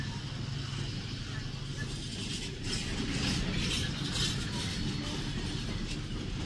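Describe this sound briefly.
Freightliner Class 70 diesel locomotive's V16 engine running as it passes.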